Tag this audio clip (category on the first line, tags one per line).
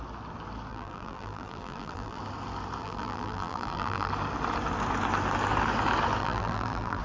Sound effects > Vehicles
car
road
tire